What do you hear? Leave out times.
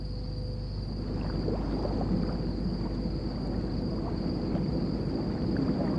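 A steady, high insect drone like a cricket.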